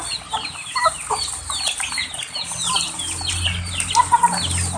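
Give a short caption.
A feeding flock of chickens clucking, with many short, high, falling peeps and scattered pecking clicks of beaks at the feed.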